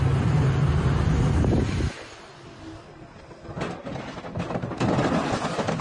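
Heavy machine engine running with a loud low rumble for about two seconds, then after a cut an orange-peel grapple crushing an old pickup truck's cab: crunching metal and breaking windshield glass, with several sharp cracks.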